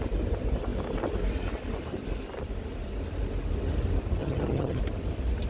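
Mercedes-Benz E320 Cabriolet (W124) driving with the top down. Wind rushes over the open cabin and buffets the microphone over a steady low rumble of engine and road noise.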